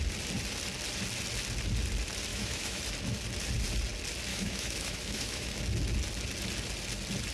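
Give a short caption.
Heavy rain hitting a car's windshield and body, heard from inside the cabin while driving on a wet road, with tyre and spray hiss.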